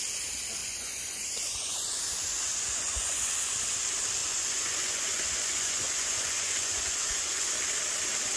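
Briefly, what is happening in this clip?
Garden hose nozzle spraying a steady jet of water onto grass.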